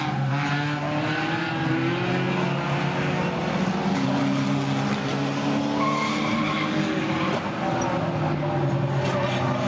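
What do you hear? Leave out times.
Engines of several banger racing cars running and revving together, their pitches rising and falling against one another, with tyres skidding on the track.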